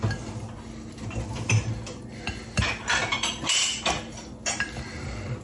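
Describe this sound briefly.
Light clicks and knocks of crockery as fish fingers are set down one by one on a ceramic plate. They come at scattered moments.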